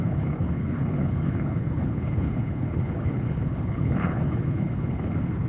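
A motorcycle engine idling with a steady low rumble.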